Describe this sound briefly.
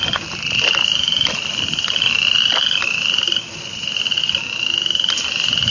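A chorus of frogs calling from shallow wetland pools.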